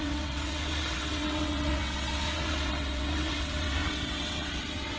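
Radio-controlled helicopter in flight, a steady whine of its motor and rotor blades with several held tones.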